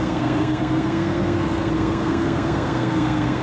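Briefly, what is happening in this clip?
Case CX75C SR mini excavator's diesel engine running under load as it digs, with a hydraulic whine that rises and falls in pitch as the boom and bucket work.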